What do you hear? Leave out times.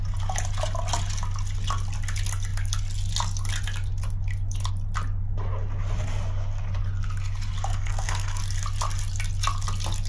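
Wet, crystallized Ariel detergent paste squeezed and crumbled by hand in a tub of soapy water: many small crackles and clicks from the crystals, with dripping and splashing as crystals and soapy water fall back into the tub.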